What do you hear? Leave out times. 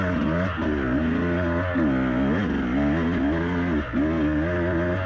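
Beta 200RR two-stroke enduro bike engine revving up and down under constant throttle changes.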